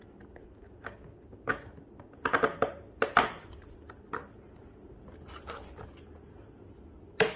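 Handling noise from fitting a vinyl cushion onto a plastic child bike seat: a string of short, irregular rustles, scrapes and clicks as bolts are pushed through the padding and seat holes.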